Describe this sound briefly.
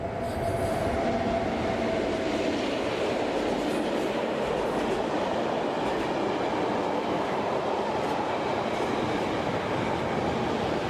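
Long freight train of tank and covered wagons rolling past close by.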